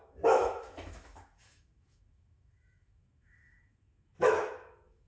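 Golden retriever puppy barking for attention: a loud bark about half a second in, trailing into a couple of weaker ones, then after a pause a single loud bark near the end.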